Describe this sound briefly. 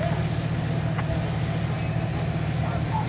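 A fire engine's engine runs at a steady speed, pumping water to the attack hose lines, heard as a constant low drone. Voices and a few short knocks come over it.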